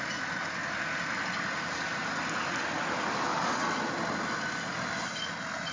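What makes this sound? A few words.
tractor engine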